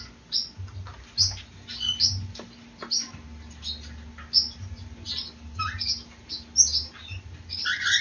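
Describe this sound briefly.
Pet parrots, a white-capped pionus and a young cockatiel, chirping.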